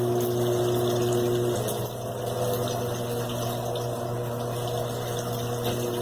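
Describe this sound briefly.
Electrolux LT15F top-loading washing machine draining and spinning: a steady motor and pump hum over the rush of water.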